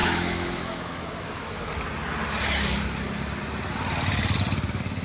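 Street traffic of motorcycle engines, a steady low running drone that swells as bikes pass, about three seconds in and again louder about four and a half seconds in. A few sharp clicks sound near the end.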